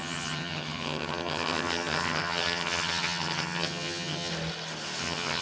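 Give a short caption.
Holden VY SS Commodore's naturally aspirated LS1 V8 held at high revs in a burnout.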